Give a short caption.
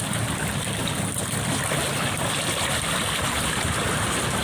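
Steady rushing outdoor noise of a seashore, wind and water, without any single distinct event.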